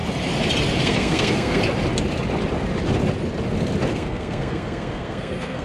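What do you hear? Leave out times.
Inside a moving bus: the engine runs with a steady low drone over road noise, with scattered rattles and knocks from the bus body.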